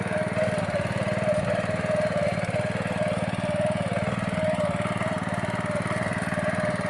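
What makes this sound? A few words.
power weeder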